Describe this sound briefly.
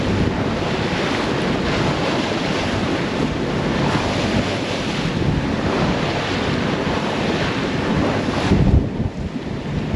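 Wind buffeting the microphone and rough sea rushing and breaking around a sailing yacht in a big, confused swell, rising and falling in surges.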